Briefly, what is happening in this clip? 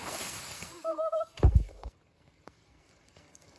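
A cliff jumper plunging into water: a rush of noise, a short yell.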